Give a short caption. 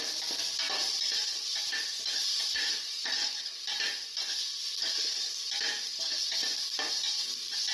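Tomato, ivy gourd and shallot pieces sizzling in oil in a stainless steel pot while a slotted spoon stirs them. The steady sizzle runs under many quick scrapes and knocks of the spoon against the pot.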